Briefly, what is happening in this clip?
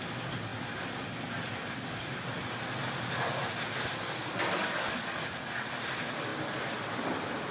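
Plastic crusher running steadily with a continuous loud rushing noise, with a few sharp knocks and clatters of hard plastic scrap.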